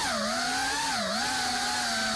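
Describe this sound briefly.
FPV quadcopter's brushless motors and propellers whining, the pitch dipping and rising again a few times as the throttle is worked.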